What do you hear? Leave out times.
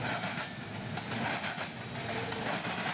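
Double-stack container well cars rolling past close by: a steady rumble of steel wheels on rail, with repeated clacks as wheels go over the track and a faint wheel squeal now and then.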